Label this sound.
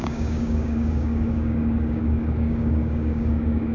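hydraulic elevator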